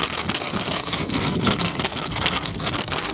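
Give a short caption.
Bicycle rolling over a rough, uneven stone-paved path, the bike and the hand-held camera rattling and clattering without a break.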